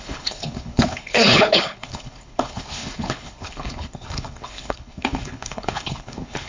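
Hands massaging seasoned raw chicken in a plastic tub: irregular wet squelches and slaps of skin on meat, with a louder burst about one and a half seconds in.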